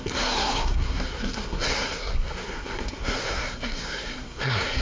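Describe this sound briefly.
Niner Jet 9 RDO full-suspension mountain bike ridden over a dirt singletrack, with tyre rumble, wind on the microphone and scattered knocks and rattles from the bike over bumps.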